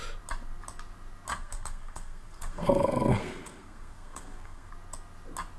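Scattered, faint computer mouse clicks, a dozen or so at uneven intervals, with a brief hummed vocal sound about halfway through.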